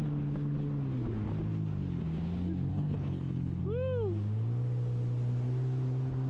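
Jet ski engine running under way, its pitch dropping over a couple of seconds and then holding steady at a lower speed, over wind and water noise. About halfway through, a brief tone rises and falls.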